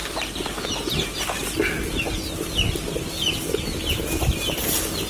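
Birds calling: many short, high chirps, repeated in quick succession.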